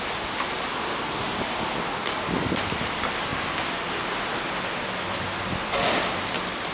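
Footsteps walking down concrete stairs, soft irregular taps about every half second over a steady hiss, with one louder scuffing step about five and a half seconds in.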